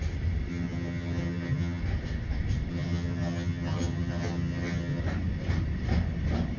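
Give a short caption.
Freight train departing behind BR187 electric locomotives.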